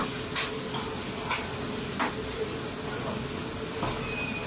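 Commercial kitchen noise: the steady rush and hum of the extractor hood and wok burners, with a few sharp metallic clinks of utensils on woks or pans.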